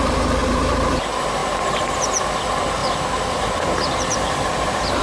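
Car engine humming low inside the cabin, then about a second in a cut to steady outdoor noise of a car coming along the road, with a few faint high chirps.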